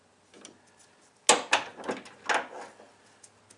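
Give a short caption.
Hand socket ratchet on an extension clicking and clinking against metal as a bolt is worked in the engine bay. The clicks come in irregular runs.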